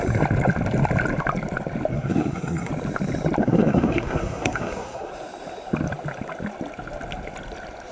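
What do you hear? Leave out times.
Underwater pool sound of scuba divers' exhaled bubbles gurgling and bubbling past the microphone.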